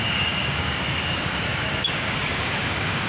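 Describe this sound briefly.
Busy road traffic: a steady mix of truck, car, bus and motorcycle engines and tyres.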